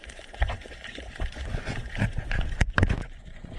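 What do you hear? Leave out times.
Muffled underwater noise heard through a camera housing.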